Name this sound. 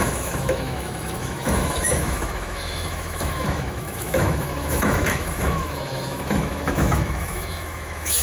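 garbage truck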